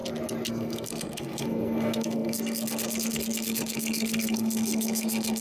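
Hand ratchet with a 10 mm socket on an extension clicking rapidly as the new ignition coils' hold-down bolts are run in and tightened. The clicks are scattered at first, then come fast and continuous from about two seconds in until near the end. A steady hum runs underneath.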